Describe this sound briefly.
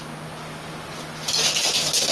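Persian cat and kittens scampering across a painted floor mat.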